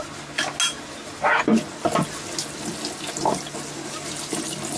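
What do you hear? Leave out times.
Pots and pans being washed by hand in a kitchen sink: a tap runs steadily while metal pots, a glass lid and a frying pan clatter and knock against the sink and each other many times.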